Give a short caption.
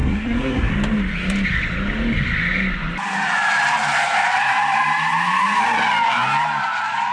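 A stock BMW M3 CS's twin-turbo straight-six revs up and down, heard inside the cabin, as the car is held in a drift.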